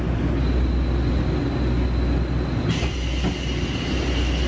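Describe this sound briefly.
Interior running sound of a JR Shikoku KiHa 40 diesel railcar: a steady low diesel drone under the rumble of the wheels on the rails.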